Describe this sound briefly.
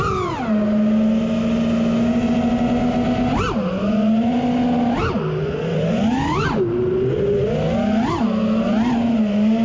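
Brushless motors and propellers of a 5-inch FPV freestyle quadcopter whining as the throttle is worked.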